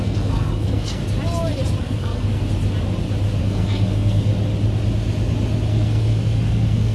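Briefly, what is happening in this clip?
Diesel engine of a Wright Gemini 2 double-decker bus, heard from inside the lower deck as a steady low drone.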